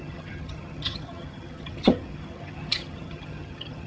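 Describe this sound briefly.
Close-miked eating of boiled Dungeness crab and prawns: chewing.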